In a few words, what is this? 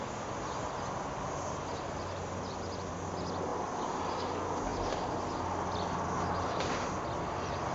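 insects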